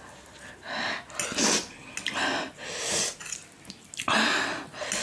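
Several sharp breaths, sniffs and hisses from a mouth burning with very spicy fire noodles, with some chewing between them.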